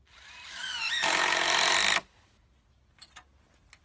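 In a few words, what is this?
cordless drill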